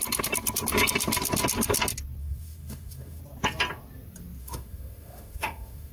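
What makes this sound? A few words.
ratchet wrench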